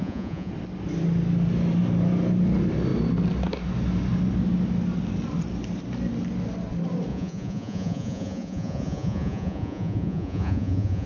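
A steady low motor hum, loudest from about one and a half to four and a half seconds in and then easing off a little.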